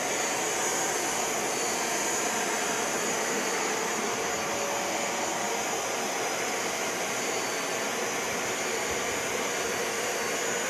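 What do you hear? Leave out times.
Bissell ProHeat 2X Revolution Pet Pro upright carpet cleaner running steadily, a rush of suction with a high whine on top, as it pulls water back up out of the carpet.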